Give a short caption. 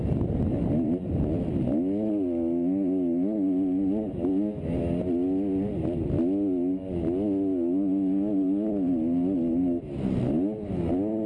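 Motocross bike engine at race pace, heard from the onboard camera, its pitch climbing and falling over and over as the throttle is opened and shut, with several short drops where the throttle is closed.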